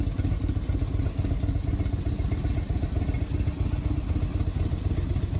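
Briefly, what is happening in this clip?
Indian V-twin motorcycle engine idling steadily, a deep, even exhaust beat.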